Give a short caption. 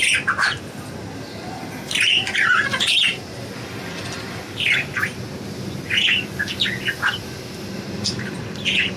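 Budgerigars chirping.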